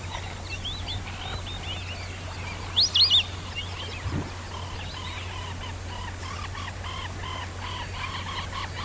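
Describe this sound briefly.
African jacana calling: two long bouts of fast, repeated nasal notes.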